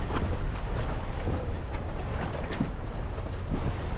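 Wind buffeting the microphone on a sailboat's deck, a steady low rumble, with a few sharp clicks and knocks.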